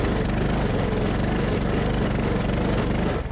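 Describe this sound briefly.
Coleman 200 mini bike's single-cylinder four-stroke engine running under throttle as the bike is ridden, its pitch rising and falling with the throttle.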